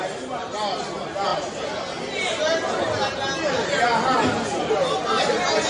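Several people talking at once: overlapping chatter with no clear words, getting somewhat louder in the second half.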